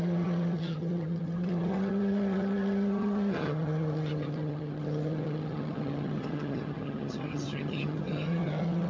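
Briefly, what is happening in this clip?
Audi S3 2.0 TFSI turbocharged four-cylinder engine in a modified VW Caddy, heard from inside the cabin, pulling at high revs under full load.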